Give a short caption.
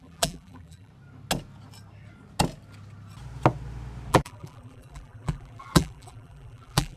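Meat cleaver striking through a raw duck onto a wooden chopping board: sharp, irregular chops, sometimes in quick pairs.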